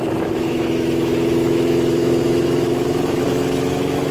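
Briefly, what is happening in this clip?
Honda CB750 Four chopper's air-cooled inline-four engine running on the road.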